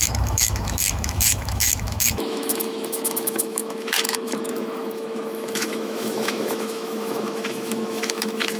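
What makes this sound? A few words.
ratchet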